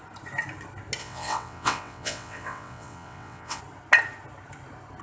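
A steel spoon stirring mutton and thick masala in a metal pot, scraping through the food with irregular clinks and knocks against the sides, the loudest about four seconds in.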